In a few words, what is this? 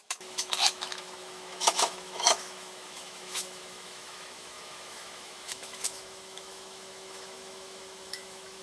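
frying pan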